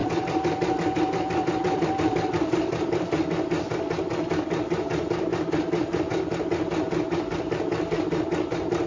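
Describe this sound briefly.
CNY portable embroidery machine stitching a design at steady speed, its needle going in a fast, even rhythm. This is a test run of the machine after servicing.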